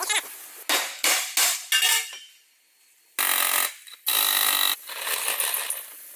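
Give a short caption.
Irregular knocks and taps.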